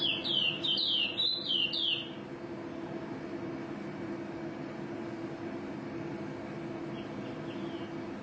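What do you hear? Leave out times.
Female white-eye (pleci) singing.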